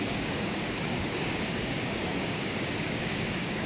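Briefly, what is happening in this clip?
Burney Falls: the main cascade and the many smaller streams from the cliff face pour into the pool with a loud, steady rush of water.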